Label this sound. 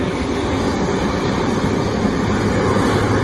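turboprop aircraft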